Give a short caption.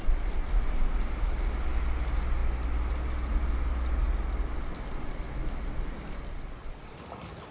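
Hot-spring water pouring steadily into an open-air bath, mixed with heavy wind noise on the microphone.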